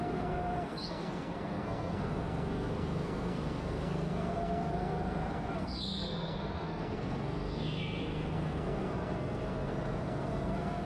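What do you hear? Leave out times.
Go-kart heard from the driver's seat, its motor note rising and falling as it speeds up on the straights and slows for the corners.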